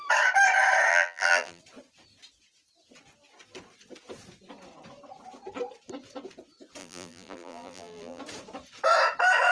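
A rooster crowing loudly twice: one crow just after the start, and another beginning near the end. Softer scattered sounds fill the gap between the crows.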